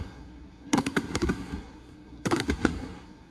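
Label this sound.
fireworks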